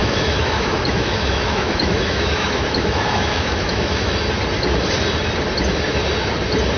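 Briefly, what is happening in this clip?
Loaded freight train of tank cars rolling past close by, its steel wheels running steadily on the rails, with a faint thin wheel squeal over the noise.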